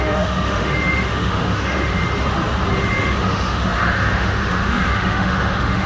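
Reversing beeper of a scale RC truck, beeping about once a second over a steady low engine sound from its sound module.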